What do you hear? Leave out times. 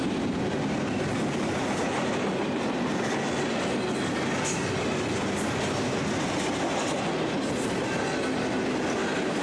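Double-stack intermodal container well cars of a freight train rolling past close by: a loud, steady rumble and clatter of steel wheels on rail, with occasional sharper clicks.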